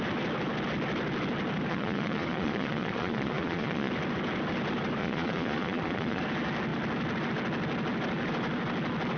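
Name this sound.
printing press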